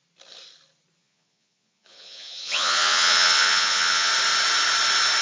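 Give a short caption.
Hand-held electric drill boring a small first hole through the sheet-metal trunk lid of a 1971 Mustang. Two brief bursts come first.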